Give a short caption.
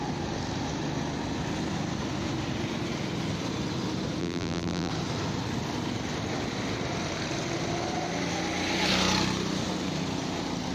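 Go-kart engines running steadily around the track, a small-engine drone with the pitch rising and falling as drivers work the throttle.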